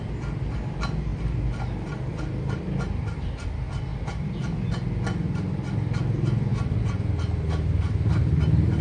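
Steady, even ticking, about four clicks a second, over a low hum.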